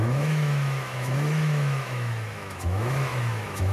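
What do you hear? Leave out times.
2012 Ford Focus four-cylinder engine started.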